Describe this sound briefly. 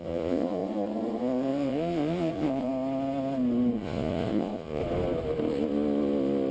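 Yamaha YZ125 two-stroke single-cylinder dirt-bike engine running under load, revving up and falling back again and again.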